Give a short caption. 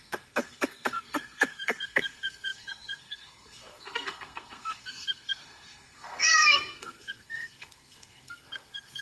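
Indian ringneck parrot vocalizing on the hand: short whistled chirps and rapid clicking.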